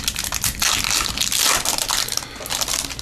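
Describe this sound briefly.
Foil wrapper of a Bowman Sterling baseball card pack being torn open and crinkled by hand.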